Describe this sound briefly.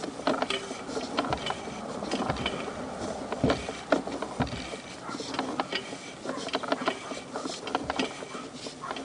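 Sewer inspection camera's push cable and reel being worked to move the camera head along the line.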